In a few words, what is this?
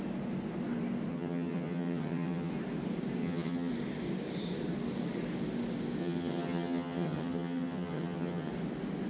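metro train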